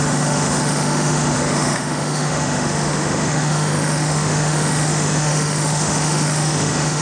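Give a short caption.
Boat motor running at a steady speed, heard from on board the boat on the water.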